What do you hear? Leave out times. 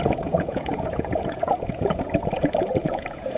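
Underwater recording of a diver breathing through a scuba regulator.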